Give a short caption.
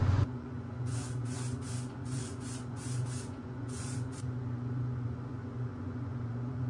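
A gravity-feed spray gun spraying paint onto shotgun metal parts in short hissing bursts, over a steady low machine hum.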